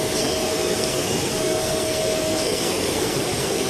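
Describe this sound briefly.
Steady machinery noise from running fans and motors.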